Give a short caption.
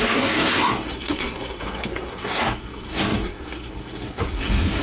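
Plastic shrink wrap being cut and pulled off a sliding closet door, crinkling and rustling, with a few short, sharper tearing strokes.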